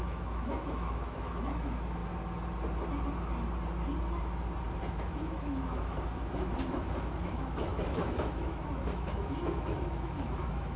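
Chichibu Railway 7500 series electric train running along the line, heard from on board: a steady low rumble of wheels on rail, with faint rising and falling tones from the running gear.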